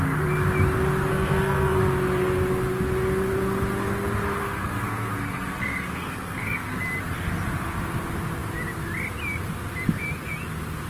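Wind noise on the microphone, with short chirping bird calls coming in from about halfway through over a faint steady drone.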